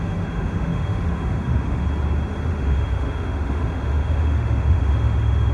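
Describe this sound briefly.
Cummins ISC 8.3-litre turbo diesel of a 2008 Sterling LT8500 dump truck running steadily while its hydraulic hoist raises the dump bed.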